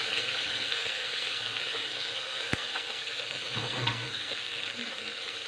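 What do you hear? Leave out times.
Whole fish frying in hot oil in a pan, a steady sizzle.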